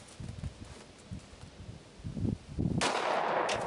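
A single gunshot about three seconds in, a sharp crack whose report trails off over most of a second, after a stretch of faint low knocks.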